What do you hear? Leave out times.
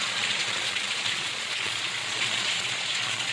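Heavy rain falling steadily on a paved courtyard and roofs, a loud, even hiss that neither pauses nor changes.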